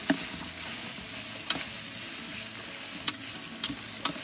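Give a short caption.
Sliced onions and lemongrass sizzling in oil in a large aluminium stockpot, with a metal spatula stirring and scraping against the pot.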